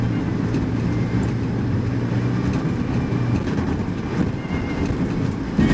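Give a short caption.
Car interior noise while driving.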